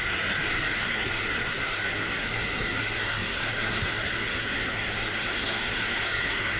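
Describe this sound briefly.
Whitewater rapids rushing around an inflatable raft: a steady rush of churning water.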